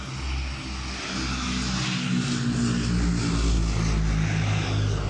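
de Havilland Canada DHC-5 Buffalo's twin turboprop engines and propellers at takeoff power as it climbs out and passes close by. The sound grows louder towards the middle, and its propeller tones fall in pitch as the aircraft goes past.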